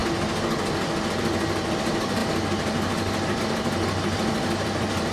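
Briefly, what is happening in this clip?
Werkspoor 2100 hp four-stroke marine diesel engine running steadily, with a fast, even mechanical clatter from its open valve gear and rocker arms.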